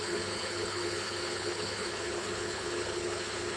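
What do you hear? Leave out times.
Metal lathe running steadily, its motor and gearbox giving an even hum, while a carbide-insert tool makes a turning pass along a steel shaft.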